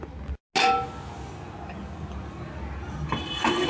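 A single short metallic clink of cookware about a second in, ringing briefly, over low kitchen room tone; faint clattering of utensils near the end.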